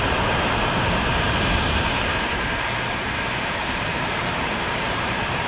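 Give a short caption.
Electric heat gun clicked on and blowing hot air with a steady rush.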